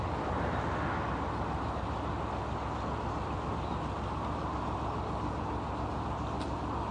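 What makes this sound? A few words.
lock paddle gear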